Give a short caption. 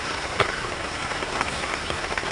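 Steady rain falling, with scattered sharper drop hits, over a high, pulsing chorus of calling animals.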